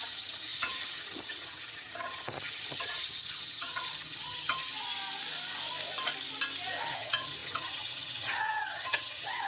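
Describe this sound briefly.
Fatty pork pieces with ginger and shallots frying in a nonstick wok, a faint sizzle that swells and fades, with the spatula scraping and clicking against the pan as they are stirred.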